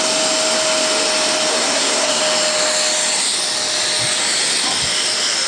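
Shark MessMaster portable wet/dry vacuum running steadily, its hose nozzle pressed into a bathroom sink drain and sucking out hair and grime. It makes a continuous rushing noise with a steady whine, and the whine sinks slightly and fades near the end.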